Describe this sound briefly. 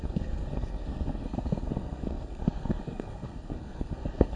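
Thick, bubbling lava ambience: a continuous low bubbling with a steady stream of small pops and blips, the kind of sound a viscous liquid makes as gas bursts through it.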